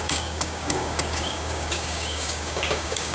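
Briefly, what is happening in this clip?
Picture frame being taken down from the wall and carried.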